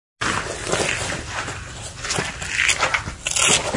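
Gaiters and rain-gear fabric rustling and crinkling as hands work them over wet hiking boots, in a faint run of short, irregular crackly scrapes that grows busier toward the end. It starts abruptly out of dead silence.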